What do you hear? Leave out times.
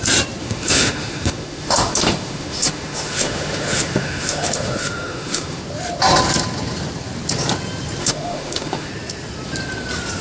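Raw papaya being cut on a bonti, the curved floor-mounted blade: soft, irregular scraping and slicing clicks as the fruit is drawn against the blade.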